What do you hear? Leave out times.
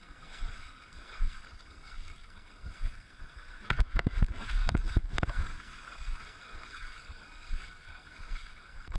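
Lake water lapping and sloshing around a camera at the surface.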